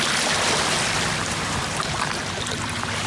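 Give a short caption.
Small waves lapping and trickling against a stony lakeshore, with faint ticks of water among the stones. A steady low hum runs underneath.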